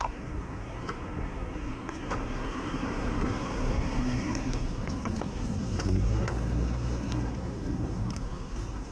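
A car passing on a wet road: the hiss of its tyres on the wet tarmac swells and fades over several seconds, with a low engine hum in the middle.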